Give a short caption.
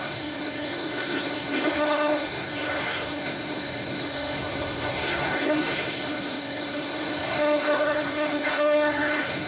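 CNC router spindle running with a steady whine while its bit carves a relief pattern into a wooden panel, over a steady hiss.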